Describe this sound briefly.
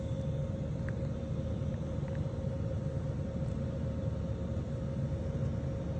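Cabin noise inside a jet airliner climbing after takeoff: a steady low rumble of the engines and airflow, with a constant hum running through it.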